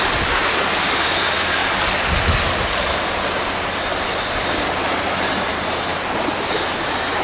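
Steady rushing of wind and sea surf, with a low gust of wind on the microphone about two and a half seconds in.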